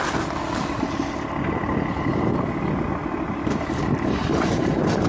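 BMW M2's N55 straight-six, fitted with a Scorpion full exhaust and catless downpipes, idling steadily. Footsteps crunch on gravel over it and grow louder near the end.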